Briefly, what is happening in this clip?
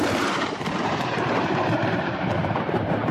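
Close thunderclap: a sudden sharp crack.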